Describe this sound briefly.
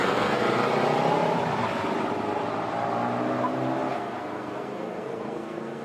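A motor vehicle's engine passing close by.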